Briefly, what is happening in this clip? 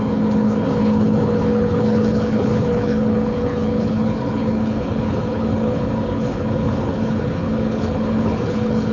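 Inside a LiAZ-5292.67 city bus running on compressed natural gas: the engine hums steadily under road and tyre noise as the bus drives along.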